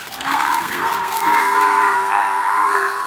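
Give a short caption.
Cape buffalo bellowing in distress as lions attack it.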